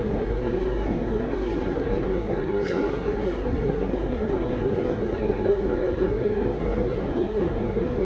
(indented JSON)
{
  "title": "[IIIV+tdr] - Vukov Spomenik, stanica: peron",
  "date": "2011-10-29 17:46:00",
  "latitude": "44.80",
  "longitude": "20.48",
  "altitude": "129",
  "timezone": "Europe/Belgrade"
}